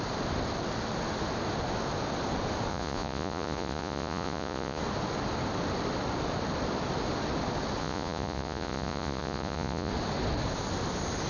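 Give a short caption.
Onboard sound of a Bixler 2 electric RC plane in flight: steady wind rush over the airframe with the high whine of its 1400 kV brushless outrunner motor and 9x6 propeller.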